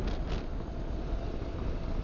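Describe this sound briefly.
Motorcycle on the move, heard from the rider's microphone: a steady low engine rumble under heavy wind buffeting, with a few light clicks.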